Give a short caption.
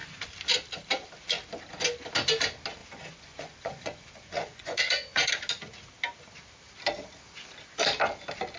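Irregular metallic clinks, knocks and scrapes of a Classic Mini's rear drum brake being dismantled by hand: the brake shoes and their return springs being worked off the backplate.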